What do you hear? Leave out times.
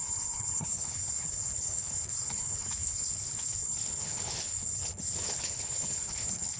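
Insect chorus in the forest: a steady, high-pitched drone that does not change, over a low rumble.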